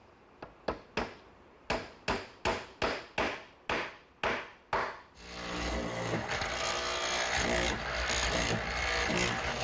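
About a dozen sharp taps, coming closer together, as square oak pegs are knocked into their holes. About five seconds in, a hollow-chisel mortiser starts running steadily, cutting a square mortise in oak.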